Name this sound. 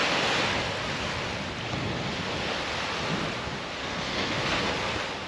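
ocean surf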